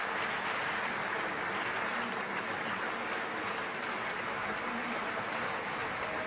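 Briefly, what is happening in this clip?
Concert audience applauding.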